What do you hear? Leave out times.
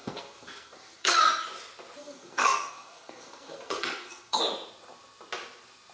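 Two babies making short non-word vocal sounds, grunts, squeals and coughs, in a string of brief separate bursts.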